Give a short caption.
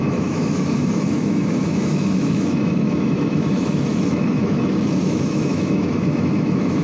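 Pegaso shoe roughing machine running: its motor and spinning abrasive wheel make a steady low drone, with a higher hiss that comes and goes as shoe pieces are pressed against the wheel.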